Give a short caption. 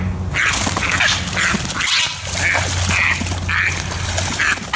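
A mother duck quacking over and over as she goes for a heron.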